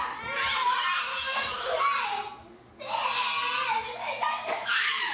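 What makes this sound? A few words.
toddler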